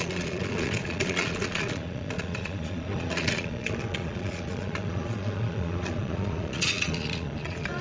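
Clam shells clicking and clinking against a metal skimmer and a stainless saucepan as opened clams are scooped out of boiling water, over the bubbling of the boil.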